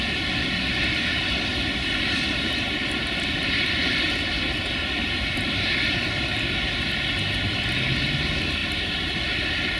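Freight train's wagons rolling away over the rails: a steady rumble and hiss with slight swells.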